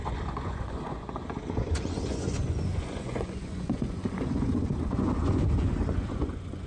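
Mahindra XUV700 SUV running at low revs close by as it is eased into a parking spot on snowy, muddy ground, with a sharp click about four seconds in.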